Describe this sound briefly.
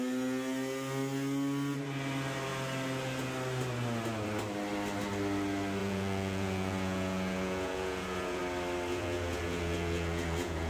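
Honda CR500 single-cylinder two-stroke engine, bored to 497 cc and running through an FMF Gnarly expansion pipe, on a chassis dyno.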